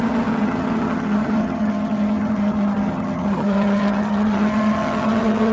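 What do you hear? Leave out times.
Ferrari 430 Scuderia's 4.3-litre naturally aspirated V8 running hard at high motorway speed, heard from inside the cabin over road and wind noise. The engine note falls and climbs again a few times as the throttle is eased and reapplied.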